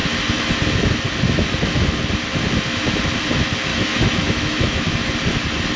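Rooftop condensing unit running with its newly replaced compressor: a steady condenser fan rush with a low hum, and wind buffeting the microphone in irregular low gusts.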